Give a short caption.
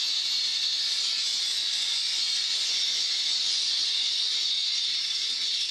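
Electric arc welding on a steel frame: a loud, steady hiss.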